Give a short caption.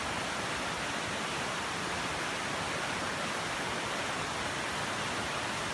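Shallow, fast river rushing over rocks and boulders in rapids: a steady, even rush of water.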